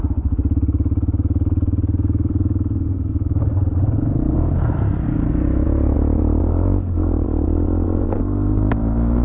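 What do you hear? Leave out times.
Motorcycle engine running under way, its pitch rising and falling several times as the throttle is opened and eased off, over a steady low rumble.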